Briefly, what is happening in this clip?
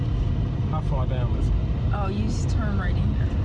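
Steady low rumble of road and engine noise inside a moving car's cabin.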